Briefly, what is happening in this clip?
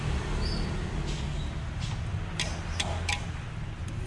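Pan of boba balls boiling on a gas stove: a steady low rumble of burner and boiling water.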